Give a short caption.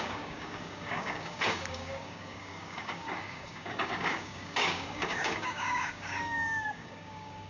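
Tracked excavator's diesel engine running with a steady low hum, and sharp knocks and cracks as the bucket grips and works a tree stump.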